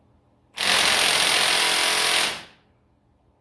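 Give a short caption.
Cordless impact wrench hammering in six bursts.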